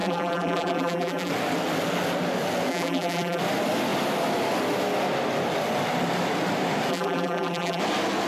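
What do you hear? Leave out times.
Engines of several demolition derby cars running and revving together, a loud, continuous mix of overlapping engine notes that rise and fall.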